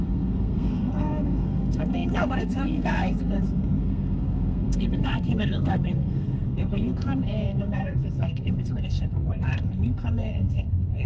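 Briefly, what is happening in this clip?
Steady low rumble of road and engine noise inside a moving car's cabin, with a woman's voice heard off and on.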